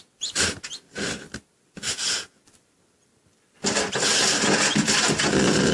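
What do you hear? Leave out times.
Scratching, rustling and short clicks of a newly hatched, still-wet chick struggling among broken eggshell on the incubator's mesh floor.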